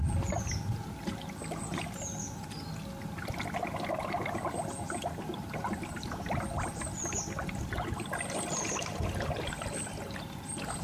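Coolant pouring in a thin stream from a plastic jug into a plastic funnel on a car's coolant reservoir, a faint steady trickle. A brief low rumble comes at the very start.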